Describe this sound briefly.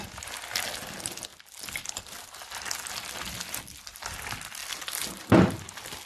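Crunchy foam-bead slime squeezed and kneaded by hand: irregular bursts of crackling, crinkling and small pops as the beads are pressed and the slime is stretched.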